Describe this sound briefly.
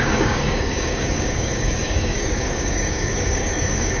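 Water under pump pressure rushing through a gas water heater's hoses and water valve.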